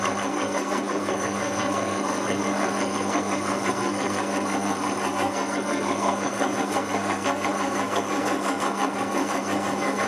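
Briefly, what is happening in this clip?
Centec 2B horizontal milling machine running steadily, its arbor-mounted cutter cutting a metal plate held in a vise: a steady machine hum with the continuous fine chatter of the cut.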